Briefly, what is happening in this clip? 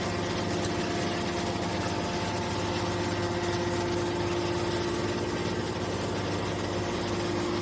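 Hydraulic metal scrap baler running: a steady hum from its electric motor and hydraulic pump while it ejects a compressed bale.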